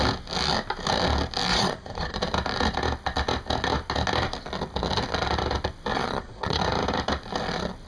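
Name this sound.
scratching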